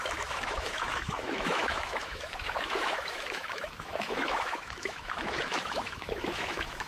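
People wading through creek water, irregular splashing and sloshing with each step over the flowing creek.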